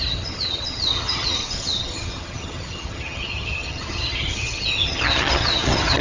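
Small songbirds singing faintly in a spruce forest, a quick run of short, high chirps that slide downward in pitch: spring birdsong. A few soft knocks near the end.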